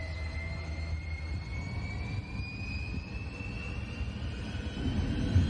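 Jet airliner engines at takeoff power: a low rumble under a whine that slowly rises in pitch. About four and a half seconds in, the rumble grows louder and a second whine dips and then climbs.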